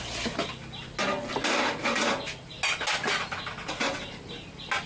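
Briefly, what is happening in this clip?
Chickens clucking, with sharp knocks of a knife on a wooden cutting board as cooked chicken is chopped.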